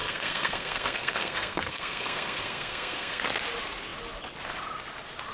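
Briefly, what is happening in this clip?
A person climbing a slender tree trunk by hand and with bare feet: scuffs and scattered sharp clicks against the bark, with rustling foliage.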